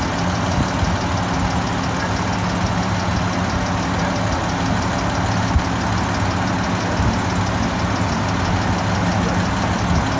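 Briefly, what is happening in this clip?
Steady mechanical hum of a 1950 Studebaker Champion convertible as its power top folds down.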